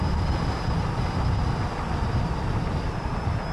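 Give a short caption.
Wind buffeting a bike-mounted camera's microphone while an e-bike rides steadily along a tarmac lane, with road noise from its fat tyres. It stays loud throughout, strongest in the low rumble.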